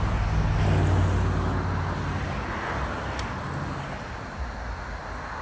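Road traffic: a car passing, loudest in the first two seconds or so and then fading, over a steady low rumble of traffic.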